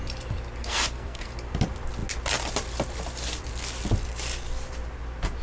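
A trading-card box being opened by hand: tearing, scraping and rubbing of its wrapping and cardboard, with a few short sharp taps.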